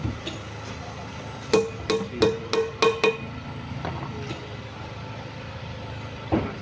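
Small hand hammer tapping parts into place on a Fuso 6D16 diesel cylinder head: a quick run of about six metal-on-metal strikes, each with a short ring, starting about two seconds in. A few faint clicks of small parts being handled follow, and a dull knock near the end.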